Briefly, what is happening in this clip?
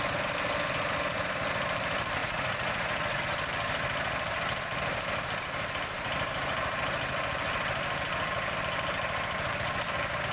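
Small stationary engine running steadily at raised throttle, driving a 12-blade organic-waste chopper that is shredding material into compost.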